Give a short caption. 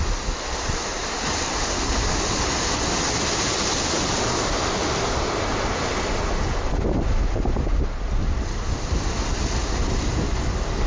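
Mediterranean waves breaking and washing over rocks.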